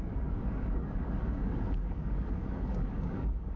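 Steady road rumble and noise of a moving car, heard from inside the cabin.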